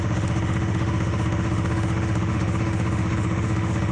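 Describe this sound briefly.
Ford 1600 tractor engine idling steadily through a straight-pipe vertical exhaust stack, just after being started.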